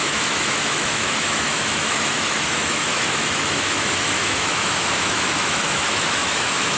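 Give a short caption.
Weaving shed full of running looms, Toyota JAT710 air-jet and Picanol: a loud, steady din of fast mechanical clatter from many machines at once.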